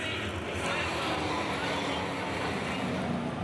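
A pack of NASCAR Whelen Euro Series V8 stock cars racing past on an oval, their engines making a steady drone.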